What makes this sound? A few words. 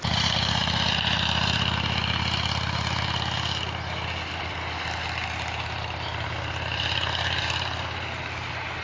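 engine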